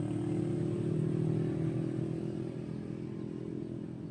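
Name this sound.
rooster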